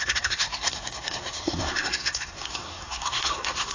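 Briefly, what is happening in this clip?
Teeth being brushed with a toothbrush.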